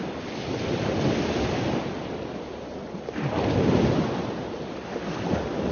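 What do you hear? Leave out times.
Ocean surf: waves washing in and drawing back.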